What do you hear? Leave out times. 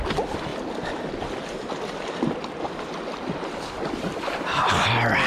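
River water lapping and splashing around a wading angler while a hooked sockeye salmon is played in, with wind on the microphone. Scattered knocks and taps run throughout.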